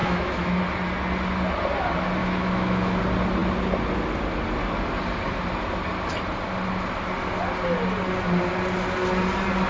cologne, chlodwigplatz, grossbaustelle
soundmap cologne/ nrw
chlodwigplatz mittags, grossbaustelle der KVB U- Bahn tunnel
project: social ambiences/ listen to the people - in & outdoor nearfield recordings
26 May 2008, 18:57